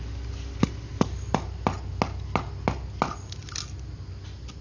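Metal knife blade chopping at a bamboo tube of cooked rice to split it open: eight sharp, evenly spaced strikes about three a second, followed shortly by a brief scrape.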